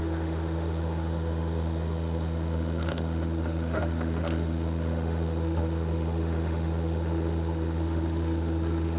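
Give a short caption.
Ekomobiili wood gasifier running during its preheating, a steady low mechanical hum with a faint hiss.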